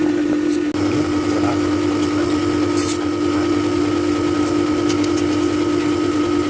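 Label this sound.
air conditioner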